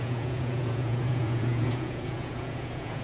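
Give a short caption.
A sharp metallic click of a stainless-steel kitchen cabinet door, over the steady hum of running food-truck kitchen equipment.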